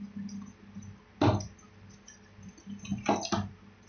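Hands pulling apart and pressing a stiff dough in a steel bowl: soft squishes and a few dull thumps, the loudest about one and a half seconds in and two more close together around three seconds in.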